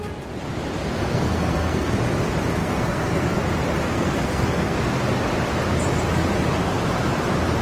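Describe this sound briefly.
River water rushing over a weir and rapids: a steady, even rush of flowing water.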